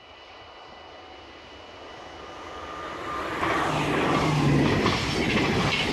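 Electric intercity passenger train approaching on the rails and passing close by. It grows steadily louder, with a faint steady whine at first, and about three and a half seconds in turns into a loud running noise of wheels on rails as the coaches go by.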